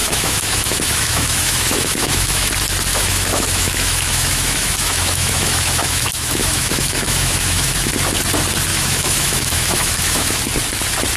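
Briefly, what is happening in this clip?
Steady rain, with many separate drops landing close by at irregular moments over the hiss and a low rumble underneath.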